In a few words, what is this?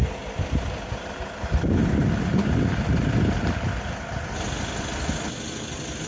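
wind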